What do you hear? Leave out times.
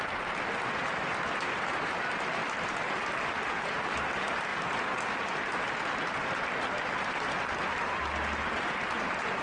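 Audience applauding steadily, a dense even clapping of many hands.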